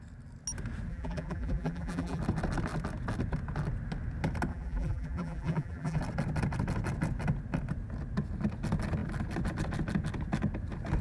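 Irregular metallic clicking and rattling of hand tools working at the car's oil drain plug, starting suddenly about half a second in, over a steady low hum; the clicks die away near the end.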